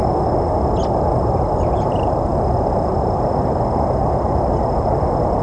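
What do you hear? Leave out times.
Steady low rumbling outdoor background noise.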